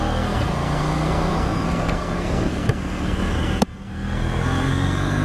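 KTM 790 Duke's parallel-twin engine accelerating hard, revs climbing. About three and a half seconds in it breaks off briefly for an upshift, then pulls up through the revs again.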